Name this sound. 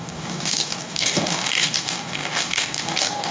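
card pack wrapper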